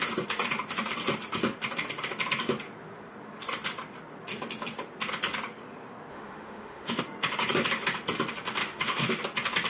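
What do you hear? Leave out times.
Typing on an external mechanical keyboard.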